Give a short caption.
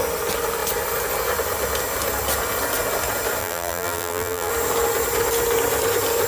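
Small cordless robot vacuum running: a steady whirring hiss with a faint hum, and a few light clicks and rattles as it moves.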